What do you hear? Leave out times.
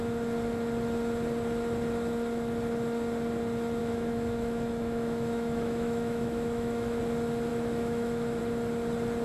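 Electric motor and propeller of a Falcon Evo FPV flying wing droning at a steady cruising throttle, heard from on board the plane along with wind rush.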